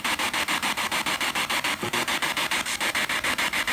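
Spirit box sweeping through radio stations: static hiss chopped into short pulses about eight times a second as the scan steps from channel to channel.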